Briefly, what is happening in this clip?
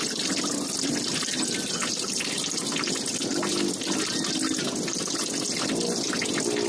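Water dripping and trickling steadily, a dense patter of small drip ticks.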